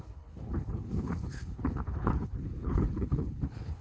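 Wind buffeting the handheld phone's microphone as a low, uneven rumble, with irregular footsteps on block paving as the camera is carried around the car.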